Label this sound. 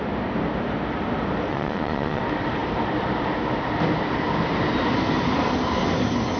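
electric train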